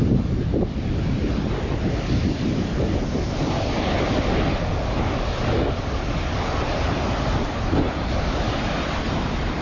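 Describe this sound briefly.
Strong wind buffeting the microphone in a steady low rumble, with ocean surf breaking and washing up the beach underneath.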